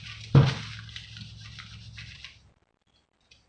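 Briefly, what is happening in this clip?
Sheets of paper rustling and crinkling as they are handled and smoothed flat, with several sharp knocks on the table.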